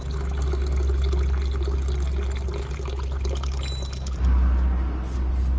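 Engine coolant pouring out of a removed car radiator into a plastic bucket, splashing steadily, over a steady low hum. The radiator is being drained because it leaks.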